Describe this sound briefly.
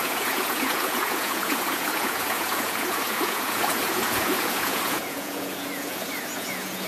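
Shallow rocky creek rippling and babbling over stones.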